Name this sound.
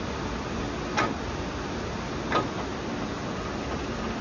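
straightener feeder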